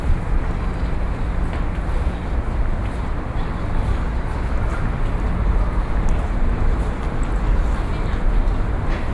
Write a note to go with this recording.
Walking through the park, Environmental sounds, Traffic Sound, Tourist, Clammy cloudy, Binaural recordings, Zoom H4n+ Soundman OKM II